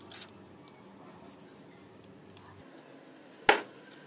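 Two sharp metallic clicks a little under a second apart near the end, as a small ball bearing is handled and set onto the shaft of an angle grinder's armature.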